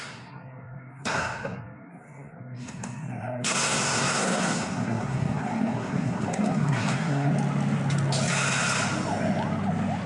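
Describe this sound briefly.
Pneumatic string hopper machine running: a steady mechanical hum as its nozzles turn and press out dough.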